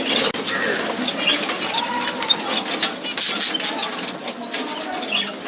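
Pet budgies and cockatiels pecking at raw corn cobs and flapping their wings: a run of irregular, crunchy clicks with wing flutters, a few louder clicks about three and a half seconds in.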